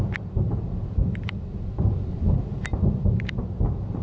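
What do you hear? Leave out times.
Distant shelling.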